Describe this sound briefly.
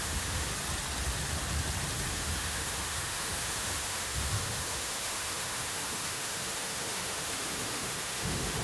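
Heavy rain pouring steadily onto a flooded street.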